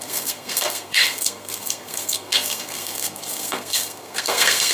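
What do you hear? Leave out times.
Spoon scraping and knocking against an orange plastic bowl while mashing crumbly curd cheese into a smooth mass, in irregular strokes.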